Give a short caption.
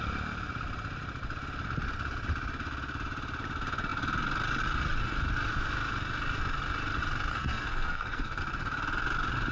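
Sport quad engine running while riding over sand, the revs rising and falling with the throttle, with wind rumble on the microphone.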